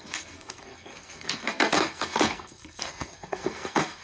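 Cardboard shipping box sealed with Prime tape being torn open: tape ripping and cardboard crackling in a string of sharp sounds, loudest about two seconds in, with another sharp crack near the end.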